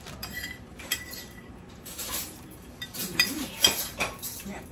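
Cutlery and dishes clinking while people eat at a table: scattered sharp clinks of spoons on plates and bowls, the loudest around three and a half seconds in.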